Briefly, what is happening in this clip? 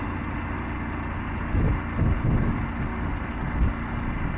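Wind rush and the steady running of a Triumph Tiger 900's three-cylinder engine at cruising speed.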